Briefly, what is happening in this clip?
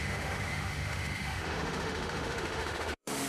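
Light-aircraft and helicopter engines running with a steady, loud hum, in several short clips that change abruptly.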